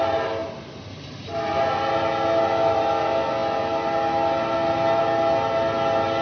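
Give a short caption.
An approaching Norfolk Southern freight locomotive: its low rumble grows slowly.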